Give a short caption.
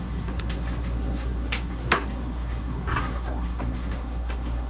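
Steady low hum.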